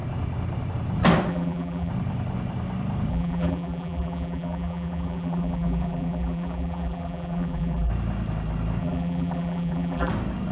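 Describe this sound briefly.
Truck engines running steadily at low revs while a pickup truck climbs the loading ramp onto a car-carrier trailer.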